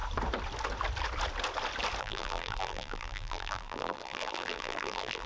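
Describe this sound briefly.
Footsteps on a floating bamboo raft: many light knocks and clatters of bamboo poles, with water lapping and sloshing under them. Gusts of wind rumble on the microphone, swelling and fading several times.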